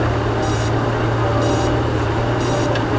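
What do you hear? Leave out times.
Vehicle engine running steadily at low speed, heard from inside the cab.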